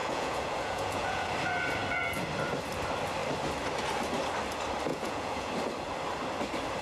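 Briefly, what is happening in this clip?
Japanese 50-series passenger coach running at speed on jointed track: a steady rumble of wheels on rail with a running clickety-clack of rail joints.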